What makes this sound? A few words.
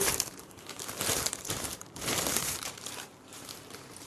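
plastic sheet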